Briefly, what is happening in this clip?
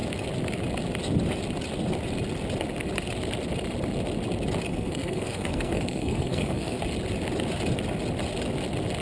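Montague Paratrooper Pro folding mountain bike rolling over a gravel trail: a steady crunch of tyres on gravel and rattle of the bike, with wind noise.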